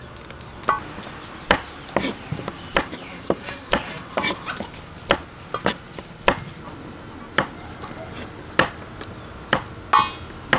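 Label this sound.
knife chopping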